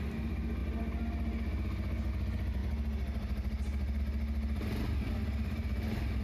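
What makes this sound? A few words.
motorcycle engine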